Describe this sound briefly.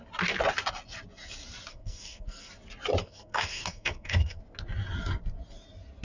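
Pieces of kraft chipboard being handled, slid and rubbed against each other and the cutting mat. The result is irregular scraping and rustling with a few short knocks.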